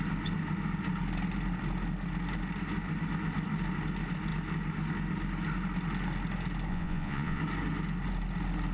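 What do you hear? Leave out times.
Engine of a snowplow vehicle running steadily at an even speed, heard close up from a camera mounted by the plow blade.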